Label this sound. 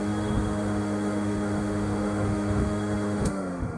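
lawnmower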